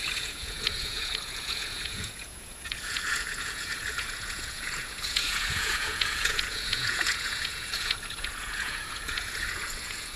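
Kayak paddling in a fast river channel: paddle blades splashing in and out of the water, with the rush of water along the hull and a few light clicks. The splashing swells and eases with the strokes.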